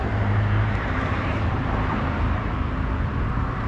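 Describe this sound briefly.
Street traffic.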